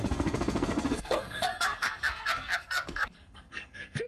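A fast rattling burst, then a quick run of high-pitched laughter, about five 'ha's a second, that stops a little after three seconds in.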